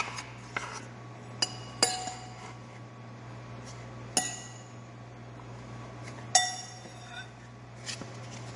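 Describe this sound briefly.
Several sharp clinks of utensils on dishes while samosas are being filled.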